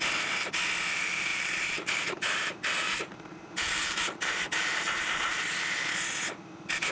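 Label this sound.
air tool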